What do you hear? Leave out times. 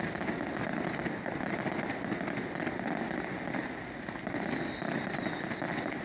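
Fireworks display: a dense, continuous run of shell bursts and crackling.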